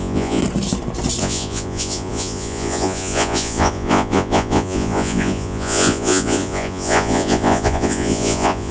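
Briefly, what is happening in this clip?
Zipper on a shiny blue vinyl cosmetic bag being unzipped, among many small taps, clicks and scrapes of fingers handling the bag.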